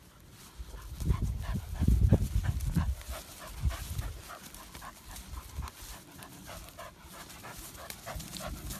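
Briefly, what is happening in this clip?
English Springer Spaniel panting close to the microphone in quick repeated breaths.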